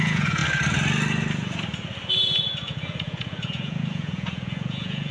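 A vehicle engine running with a fast, even throb, loudest near the start and slowly fading. A brief high tone sounds a little over two seconds in.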